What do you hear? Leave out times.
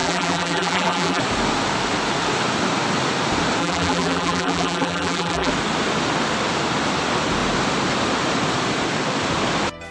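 Steady, loud rushing of a swollen, muddy river in flood, with fast water churning through rapids.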